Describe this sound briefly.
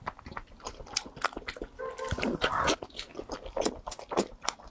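Close-miked biting and chewing of a glazed grilled eel fillet: a steady run of sharp mouth clicks.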